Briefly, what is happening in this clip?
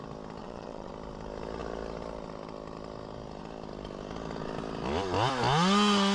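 Chainsaw cutting into palm frond bases.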